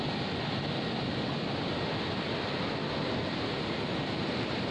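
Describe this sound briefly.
Rocky river rapids rushing over boulders: a steady, unbroken noise of fast water.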